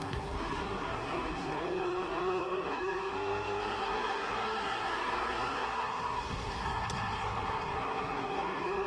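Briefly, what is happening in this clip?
Dwarf race car's motorcycle-derived engine running hard at high revs, heard from inside the car.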